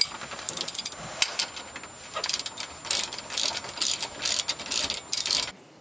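Socket ratchet wrench clicking in repeated short runs as it turns a shock absorber's lower mounting bolt. The clicking stops suddenly about five and a half seconds in.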